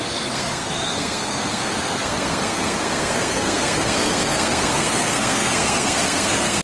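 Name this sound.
river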